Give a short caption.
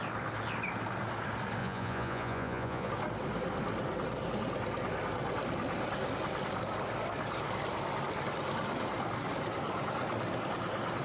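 Mercury 175 Pro XS outboard motor running steadily, with churning prop wash, as it powers a bass boat up onto its trailer.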